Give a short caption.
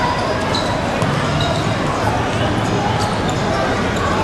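Sounds of a football game on an outdoor hard court: the ball being kicked and bouncing on the hard surface, with scattered calls and shouts from the players and a steady low rumble of background noise.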